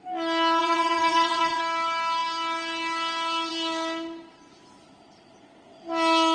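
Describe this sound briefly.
Indian Railways locomotive horn sounding two long, loud blasts at a steady pitch.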